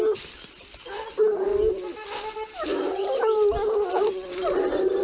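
Pack of Gascon Saintongeois hounds baying in long, drawn-out howls, several voices overlapping, as they give tongue on wild boar scent. A short lull early in the first second, then the baying picks up again and grows fuller.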